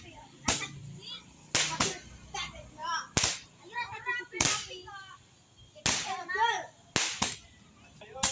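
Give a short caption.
Small firework rockets bursting overhead: about a dozen sharp bangs at irregular intervals, with short rising-and-falling pitched sounds between them.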